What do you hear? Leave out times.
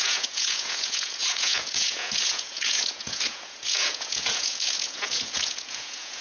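Vibram-soled Justin patrol boots grinding and stomping mashed food into a tile floor.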